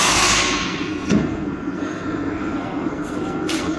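A loud hiss that fades over the first second, then a single sharp knock, with a quieter steady hiss and workshop noise after.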